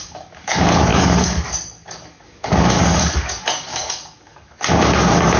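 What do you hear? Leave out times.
1980s Sears Gamefisher 3 hp two-stroke outboard being pull-started on a small prime squirted into its freshly cleaned carburettor.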